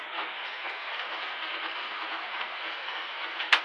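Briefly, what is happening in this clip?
Steady rain falling, an even hiss, with a handful of sharp taps scattered through it.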